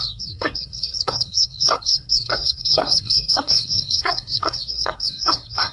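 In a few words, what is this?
chicken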